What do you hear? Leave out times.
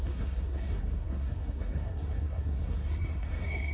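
BNSF coal train passing close by.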